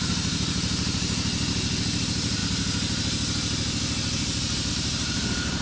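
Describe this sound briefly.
Kawasaki FR691V air-cooled V-twin engine on an Ariens Ikon XD zero-turn mower running steadily, warming up its oil after sitting cool overnight.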